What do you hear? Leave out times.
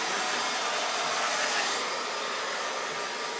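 Handheld hair dryer blowing steadily.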